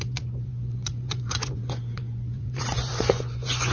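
Pages of a paperback coin guide book being thumbed through: a string of soft, irregular paper ticks as the pages slip past the thumb, giving way to a denser paper rustle near the end.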